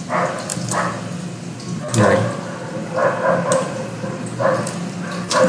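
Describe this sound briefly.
An animal's short yelping calls, about a dozen at irregular intervals, over a low steady hum, with a few sharp clicks.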